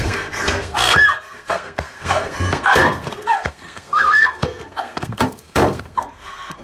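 An irregular run of hard thuds and bangs, about a second apart at first and then faster, with a few short high squeals between them.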